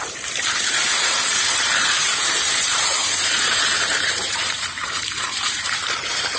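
Water gushing steadily from a garden hose, swelling for a few seconds and then easing off.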